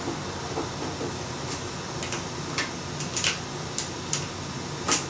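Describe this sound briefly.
A dozen or so light, irregular clicks from an oscilloscope's front-panel buttons and multipurpose knob being worked by hand.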